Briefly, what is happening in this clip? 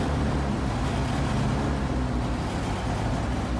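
1926 Chevrolet Superior K's four-cylinder engine running steadily at idle, alive again after more than 35 years without running.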